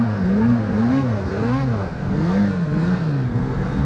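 Snowmobile engine revving up and down in a quick repeated rhythm, about twice a second, as the throttle is worked riding through deep snow.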